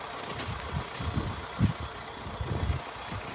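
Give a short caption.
Diesel engine of an MTZ 892.2 tractor with a front loader running steadily at a distance while it works snow.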